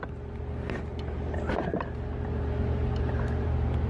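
Tesla Model X power seat motor running steadily, powered directly through alligator clip leads because the seat controls don't work. Two sharp clicks come about one and two seconds in.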